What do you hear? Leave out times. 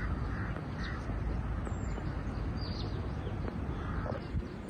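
Birds calling outdoors.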